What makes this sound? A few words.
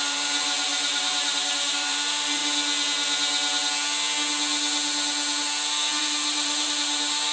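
power tool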